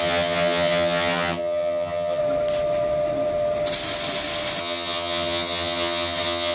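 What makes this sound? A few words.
welding arc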